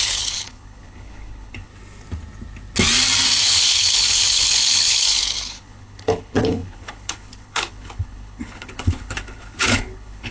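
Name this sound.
electric screwdriver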